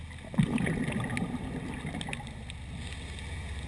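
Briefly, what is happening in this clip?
Scuba diver's breathing through a regulator, heard through an underwater camera housing.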